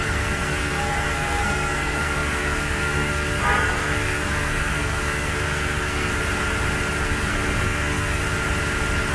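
Steady low background hum with a constant thin high tone over it, with a brief low bump at the very start.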